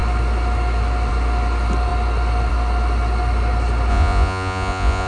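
Steady low hum with an even hiss and a faint constant high tone, unchanging throughout; no speech.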